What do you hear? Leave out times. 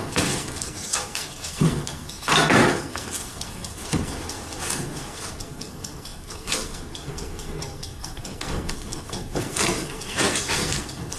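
Clanks, clicks and knocks of metal bar clamps and wooden parts being handled while a wooden bench frame is clamped up. The sounds come in scattered clusters.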